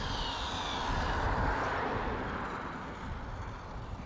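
Arrma Limitless 8S electric RC speed-run car driving back at easy throttle, a faint falling whine from its motor over a steady rushing noise.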